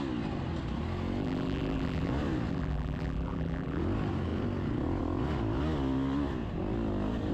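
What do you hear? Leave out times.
Husqvarna motocross bike's engine heard from on board, revving up and down continuously as it is throttled and shifted around a dirt track, with rising and falling pitch sweeps.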